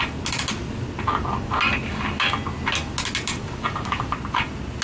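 Light metallic clicks and rattles in short, irregular clusters, from a torque wrench and socket being handled on the head bolts of a Ford 172 diesel engine during the torque sequence.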